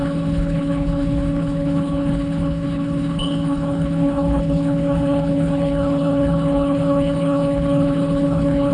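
Steady electrical hum of a powered-up Haas CNC vertical mill standing by, made of several fixed tones, with a faint tick about three and a half seconds in.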